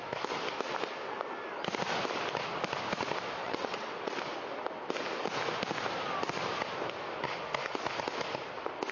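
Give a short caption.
Fireworks display: a dense, continuous barrage of shell bursts and crackling, with no pause.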